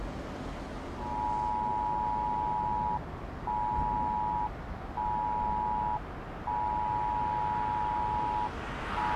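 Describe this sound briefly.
A phone's cell-broadcast emergency alert tone: two tones sounding together in a repeating pattern of one long blast and two short ones, three long blasts in all.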